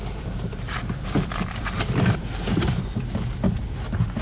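Bundled electrical cables rustling and knocking against each other and the wooden panel as hands push them aside, with irregular clicks and taps over a steady low hum.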